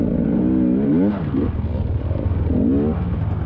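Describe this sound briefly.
The two-stroke engine of a KTM 300 EXC enduro motorcycle being ridden off-road. Its pitch rises and falls again and again with the throttle.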